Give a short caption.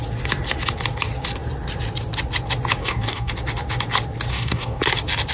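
Foam ink-blending tool dabbed and rubbed along the torn edges of a strip of old book-page paper, with the paper rustling in the hand: a quick, uneven run of small scratchy clicks and rustles.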